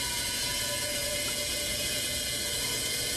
Crescent Heights, Calgary, AB, Canada - Atco Gas thing in front of a parkade with strangely large security cameras
Hissing Atco Gas thing that turned on as I wandered out of the parkade. The parkade had two humongous black security cameras that intimidated me. The balcony on top had its lights on and there was a large indoor plant inside, and you could only see in when you stood a certain way because of the angled blinds.
Zoom H4n Recorder